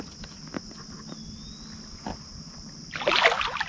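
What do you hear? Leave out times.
Water splashing in irregular bursts.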